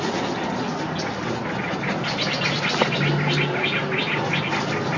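Puppies play-growling and mouthing at an adult dog while wrestling, a wet, gargling sound, with a rapid chatter of short high sounds from about halfway through.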